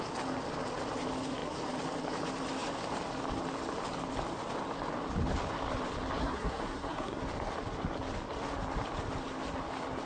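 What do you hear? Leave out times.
E-bike riding along a dirt trail covered in fallen leaves: steady rolling noise from the tyres with a steady low hum.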